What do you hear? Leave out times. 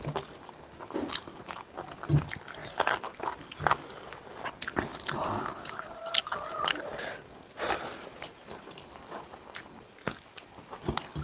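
Close-up eating sounds of two people eating rice and curry by hand: chewing, lip smacking and wet squishing of rice, with irregular small clicks of fingers and food on steel plates.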